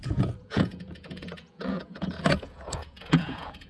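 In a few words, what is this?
wind noise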